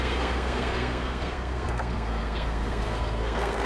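Steady restaurant background noise: a constant low rumble under an even hiss, growing louder shortly before the end.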